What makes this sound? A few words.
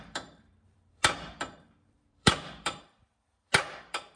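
hammer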